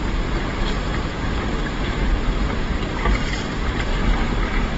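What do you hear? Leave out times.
Open canoe being paddled on a calm river: paddle strokes and water swishing along the hull over a steady low rumble.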